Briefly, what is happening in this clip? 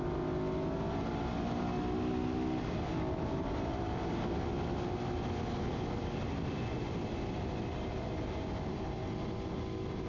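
Yamaha RD 250 two-stroke twin engine heard from onboard at racing speed, its pitch rising under acceleration and dropping back at gear changes.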